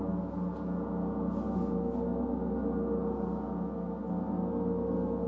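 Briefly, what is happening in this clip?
A gong played continuously, a dense wash of many overlapping ringing tones that sustain without a break.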